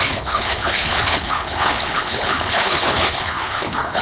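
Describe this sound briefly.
Newborn pitbull puppies nursing, making wet suckling clicks and small grunts.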